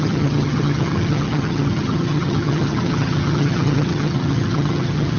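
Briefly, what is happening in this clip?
Rolls-Royce Merlin Mark III supercharged V12 aero engine running steadily on a test stand, a loud, even drone throughout. It is running without exhaust stubs fitted, so the exhaust comes straight out of the open ports.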